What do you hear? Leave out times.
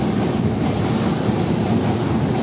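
Dense, echoing din of a crowd of spectators in an indoor futsal hall during a stoppage in play.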